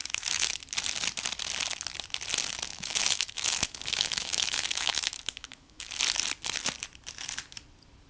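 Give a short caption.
Clear plastic bags around squishy toys crinkling as they are handled, in irregular crackling runs with a few short pauses.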